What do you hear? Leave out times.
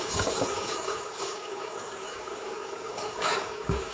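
Kitchen tap running a steady stream of cold water into a stainless steel sink while cooked pasta is rinsed under it. A few short knocks and clinks break in now and then.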